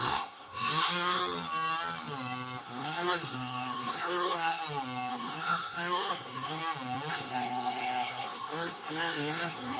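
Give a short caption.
NW258 two-stroke petrol chainsaw cutting into a tree trunk, its engine pitch rising and falling again and again as the throttle is worked.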